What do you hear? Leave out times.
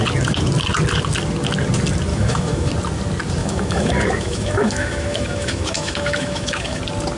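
Wild boar chewing fallen apricots.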